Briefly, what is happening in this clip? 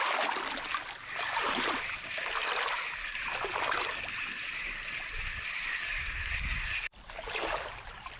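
Shallow seawater sloshing and splashing around the feet of a wading angler.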